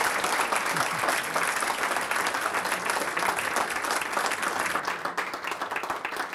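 Audience applauding: a roomful of people clapping, thinning out over the last couple of seconds.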